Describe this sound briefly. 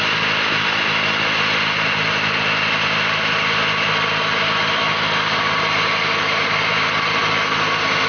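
Kubota B3030 compact tractor's three-cylinder diesel engine running steadily under load, driving a front-mounted snowblower that throws snow from its chute with a steady hiss.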